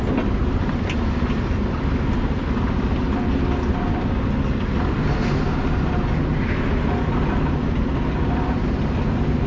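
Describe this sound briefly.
Tractor-trailer pulling an empty flatbed trailer slowly: a steady diesel truck rumble with rattling from the rig, broken by a few short hissing bursts and clicks.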